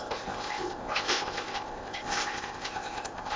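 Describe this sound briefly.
Metal utensils clinking and scraping at a street dosa griddle, a few short knocks scattered through, over a steady high hum and background chatter.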